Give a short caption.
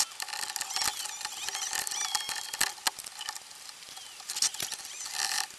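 Irregular clicks and knocks of 3D-printed plastic clock parts being handled and fitted, as the top frame plate is set down over the steel shafts of the movement.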